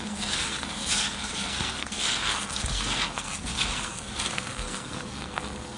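Disposable-gloved fingers rubbing cold butter into flour, sugar and almond powder in a glass bowl, making crumble: repeated rustling swishes, about two a second, with a few light clicks.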